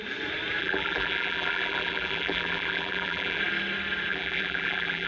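HP Pavilion zx5000 laptop powering on with a weird, steady whirring noise from its cooling fan, with a faint whine between about one and three and a half seconds in and two light clicks. The owner takes it for a worn-out cooling fan, a common problem on these laptops.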